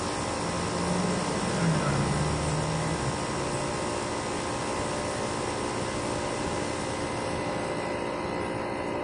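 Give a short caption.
Outdoor condensing unit of a 2004 American Standard Allegiance 12 central air conditioner starting up.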